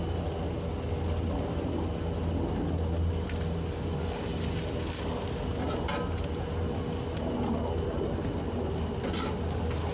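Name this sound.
grill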